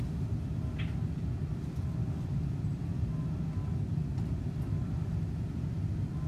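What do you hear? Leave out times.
Seibu 40000 series electric train running between stations, heard from on board: a steady low rumble of wheels on the rails.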